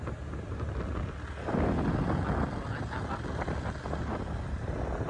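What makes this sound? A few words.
motorcycle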